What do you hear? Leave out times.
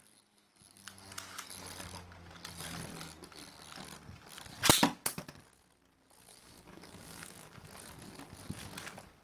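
Two Beyblade Burst spinning tops, Winning Valkyrie and Rising Ragnaruk, in a plastic stadium.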